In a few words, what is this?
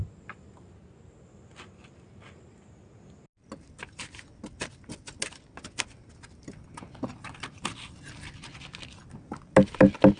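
knocking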